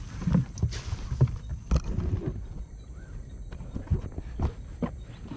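Footsteps through wet grass and shallow water, with rustling plants, splashes and the knocks of a plastic jug being picked up and carried; the sounds come irregularly. A steady high insect drone runs underneath.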